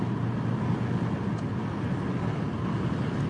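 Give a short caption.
Steady road noise inside a moving car: tyres and engine droning at highway speed.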